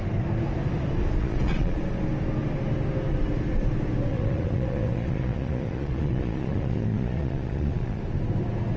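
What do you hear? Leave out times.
Mercedes-Benz O530 Citaro city bus under way, heard from inside the passenger cabin.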